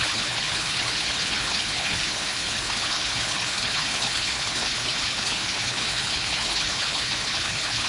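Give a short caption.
Food deep-frying in a wok of hot oil: a steady, rain-like sizzle of bubbling oil over a steady low rumble.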